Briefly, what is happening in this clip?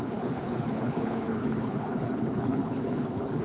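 Small miniature-railway work train, a shop-built locomotive pulling a flat car, rolling along 7½-inch gauge track.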